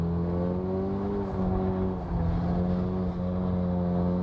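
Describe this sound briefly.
Car engine revved up and held at high revs.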